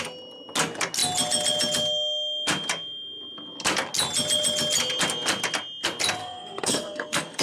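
1976 Gottlieb Target Alpha electromechanical pinball machine in play: its score chimes ring in repeated bursts, amid rapid clicking and clatter from its relays and flippers as the game scores.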